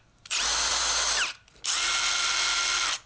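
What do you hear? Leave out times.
Two cordless brushless impact drivers spinning 1-inch spade bits freely with no load, giving a steady high motor whine. The triggers are released and pulled again several times, and each stop brings a falling whine as the motors spin down.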